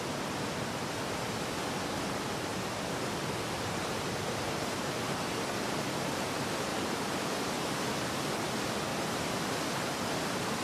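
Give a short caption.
Whitewater of the Breitach river rushing through its rock gorge: a loud, steady rush that swells slightly as it goes on.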